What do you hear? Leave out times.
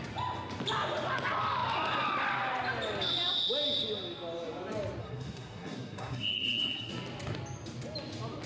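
Volleyball play in an echoing gymnasium: balls being struck and bouncing on the hardwood floor amid indistinct players' voices, with several short high-pitched squeaks.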